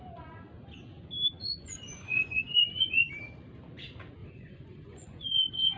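Brown-chested jungle flycatcher singing in clear, flute-like whistled phrases of sliding notes. One phrase starts about one and a half seconds in, and a second follows near the end after a short pause.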